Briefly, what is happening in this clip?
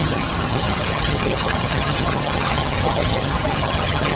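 Water running steadily down a small recirculating gold-cleanup sluice in an even trickle, over a low steady hum from the recirculating pump.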